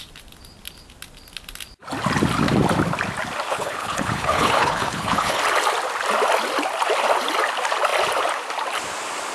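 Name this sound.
wind and water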